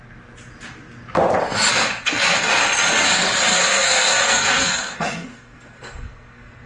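Steel-wheeled floor jack pulled by its handle across a concrete garage floor, a rattling scrape that starts suddenly about a second in and lasts about four seconds.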